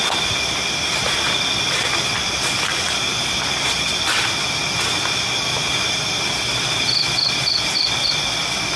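Night chorus of crickets and other insects, a steady high-pitched trilling at several pitches at once. Near the end come five short, quick high chirps, and there are a few faint clicks.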